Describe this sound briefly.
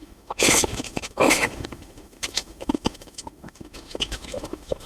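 Close-up eating sounds.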